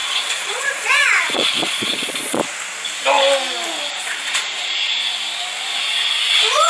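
A young child's voice calling out in short rising-and-falling squeals, with a few sharp knocks about one and a half seconds in as small toy cars are handled on a hard tiled floor.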